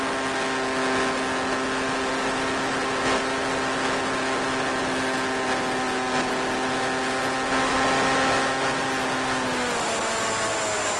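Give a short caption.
Electric motor and propeller of an RC flying wing, carried over the video transmitter's audio channel with steady hiss. It runs as a steady pitched whine.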